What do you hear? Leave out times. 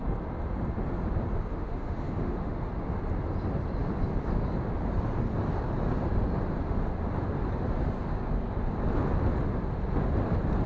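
Wind rush and road noise on a motorbike-mounted microphone while riding along a road, with the engine's low hum underneath.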